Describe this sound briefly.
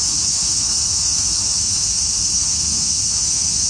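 Steady high-pitched drone of cicadas in summer.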